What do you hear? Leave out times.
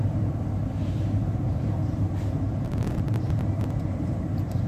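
A 1971 Lincoln cent being handled and turned over by a finger.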